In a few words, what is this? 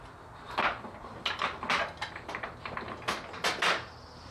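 knocking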